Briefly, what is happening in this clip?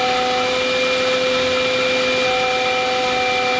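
DIY CNC milling machine's spindle running up to 15,000 rpm.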